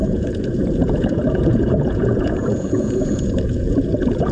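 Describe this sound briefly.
Underwater sound of water and air bubbles.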